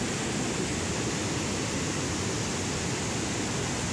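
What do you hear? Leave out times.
Steady, loud rushing of a swollen river churning over a weir and rapids.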